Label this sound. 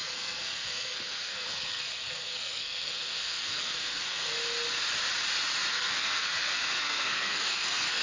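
steam locomotive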